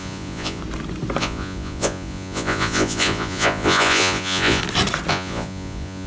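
Plastic packaging crinkling as hands handle a powder sachet and open a pouch of powder, with a flurry of louder crackles and rips about three and a half to five seconds in.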